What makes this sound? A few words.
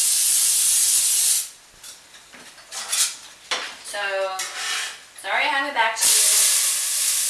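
cooking spray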